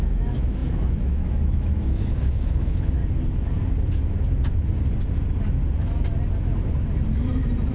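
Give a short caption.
Steady low rumble of a bus's engine and tyres on the road, heard from inside the moving cabin.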